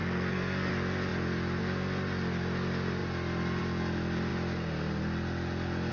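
2006 Can-Am Outlander Max 800 XT ATV's 800 cc V-twin engine running hard at steady revs, dipping briefly about four and a half seconds in and then picking up again, while the quad climbs a snowy slope and runs out of traction.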